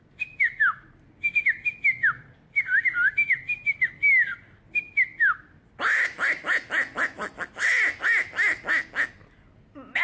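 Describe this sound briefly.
A man imitating bird calls with his mouth: runs of short whistled chirps, each note dropping in pitch, in groups of several with brief pauses.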